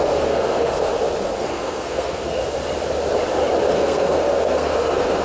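Small sea waves washing and splashing over the boulders of a rock breakwater: a steady rushing.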